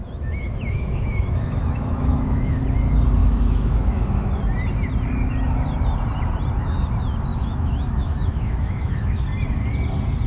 Soundscapes > Nature
20250611 6h Marata de matí
Recording of a dawn ambience in Marata, right where I used to live. That day I woke up early to capture morning sounds including a relatively quiet dawn chorus, but which includes multiple species. Shortly after the recording was made, I moved into a new place, so I wanted to get the recording done before I left. The recording was made on 11/6/2025, at around 6h.
Marata, spring, dawn-chorus, dawn, ambience, field-recording, birds, nature